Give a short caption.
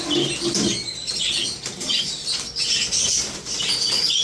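A flock of budgerigars chattering and chirping continuously, with wings fluttering as birds fly about inside a wire flight cage.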